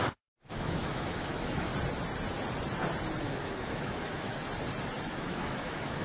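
Rainstorm with strong wind: a steady, even roar of heavy rain and wind that starts after a short gap just under half a second in.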